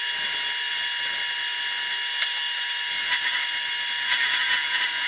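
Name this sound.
wood lathe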